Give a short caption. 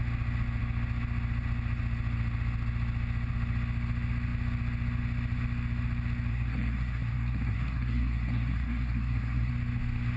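Snowmobile engine on a tipped-over sled.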